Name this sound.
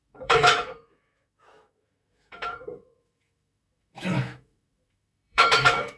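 breathing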